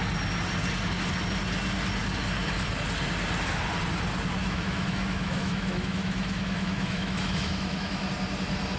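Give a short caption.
Union Pacific freight locomotives passing close by: an EMD SD70AH leading and a GE C44ACM behind, diesel engines running with a steady low tone.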